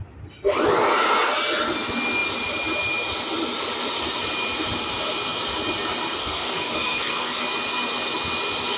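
Build Skill high-speed electric blower switched on at its top speed setting about a second in, spinning up with a brief rising whine, then running steadily as a loud rush of air with a high motor whine, its nozzle blowing straight down onto a scale's metal plate.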